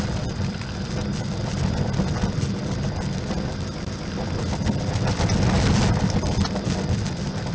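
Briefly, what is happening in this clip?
Suzuki Grand Vitara driving along a rough gravel track: a low engine drone with tyre noise over stones and rattles.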